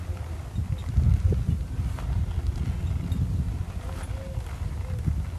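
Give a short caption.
A horse's hooves stepping slowly on soft arena dirt as it turns, making irregular dull thuds.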